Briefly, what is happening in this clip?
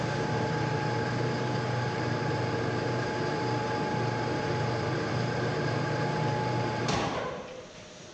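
Electric overhead crane motor running with a steady whine. It stops and restarts several times, rising in pitch each time it starts, and sharp metallic clanks of steel plate come in the pauses.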